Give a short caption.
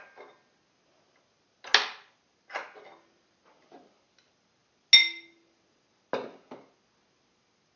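Heavy steel horseshoe magnets from a magneto being set down and pulled off steel plates and the charger's pole pieces: a run of sharp, irregular metal clacks and knocks.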